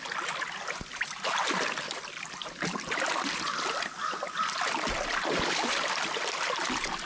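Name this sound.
water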